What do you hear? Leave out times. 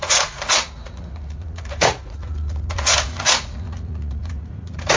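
Nerf Rival Helios, a spring-powered foam-ball blaster, fired again and again at a paper target: about fifteen sharp snaps and clacks, many in quick pairs, as the blaster is primed and fired and the balls hit the target and the shelf behind it.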